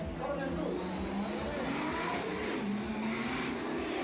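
Two drift cars sliding through a corner in tandem, engines at high revs and tyres squealing, with the engine note rising about halfway through.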